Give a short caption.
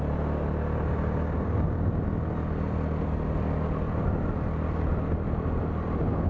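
TVS Ntorq 125 scooter's single-cylinder engine running steadily at cruising speed, with wind rushing over the microphone.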